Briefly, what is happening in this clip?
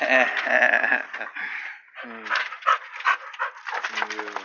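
Dogs panting and licking close to the microphone, with indistinct vocal sounds throughout.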